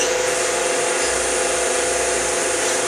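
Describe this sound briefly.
Hydraulic deep-drawing press running.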